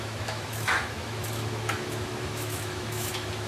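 Hand tools clinking on metal, irregular sharp clinks with one louder strike about a second in, over a steady low hum.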